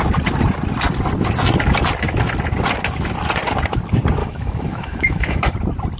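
Water slapping and splashing against the hulls of a Windrider 17 trimaran under sail, with wind rumbling on the microphone. Irregular small slaps throughout, and one sharp slap a little before the end.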